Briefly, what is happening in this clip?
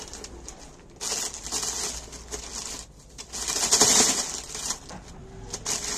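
Rustling and crinkling in bursts as cricket batting pads are handled and pulled out of the kit bag and its wrapping.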